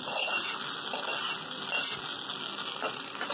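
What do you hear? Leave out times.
Hot ghee and fried cashews sizzling as they are poured from an aluminium kadai into sweet pongal, with a metal spoon scraping and clicking against the pan.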